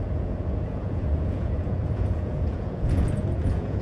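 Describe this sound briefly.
Interior of a New Flyer XD60 diesel articulated bus under way.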